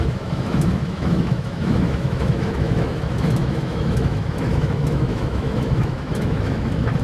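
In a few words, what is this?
light aircraft landing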